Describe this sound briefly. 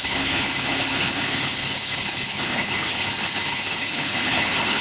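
Milling machine cutting a slot with a four-flute end mill, the spindle and cutter running steadily. A light jet of compressed air hisses as it blows the chips out of the groove so they are not recut.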